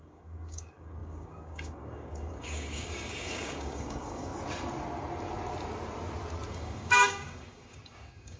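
Street traffic: a motor vehicle's low engine rumble rising and holding for several seconds, with one short car horn toot about six and a half seconds in.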